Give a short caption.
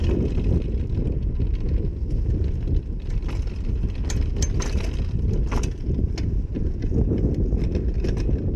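Mountain bike ridden fast over a dirt trail: a steady low rumble from the tyres and the ride, with scattered clicks and rattles from the bike jolting over bumps.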